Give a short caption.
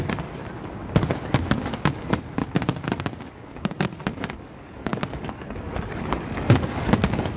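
Aerial fireworks display.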